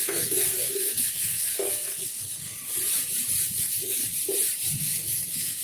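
Whiteboard eraser rubbing across a whiteboard, wiping it clean in repeated back-and-forth strokes.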